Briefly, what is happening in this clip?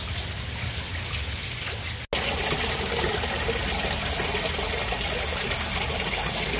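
Shallow water trickling and running over sandstone rock in a small waterfall.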